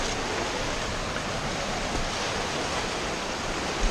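Fast, shallow mountain river rushing over rocks close by: a steady wash of water. A brief low thump comes about four seconds in.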